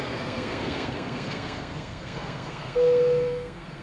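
Steady airplane engine noise, easing slightly, with a single clear ding about three seconds in that is the loudest sound and rings out in under a second.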